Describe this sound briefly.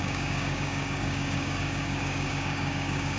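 A steady low machine hum that does not change.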